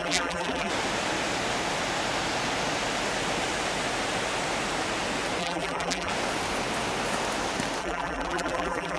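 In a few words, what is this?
stream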